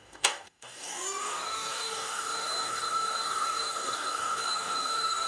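Hoover WindTunnel upright vacuum cleaner switched on: a click about half a second in, then the motor whines up to speed within about half a second and runs steadily. The roller brush turns slowly, which the owner traces to a worn drive belt that is very likely slipping.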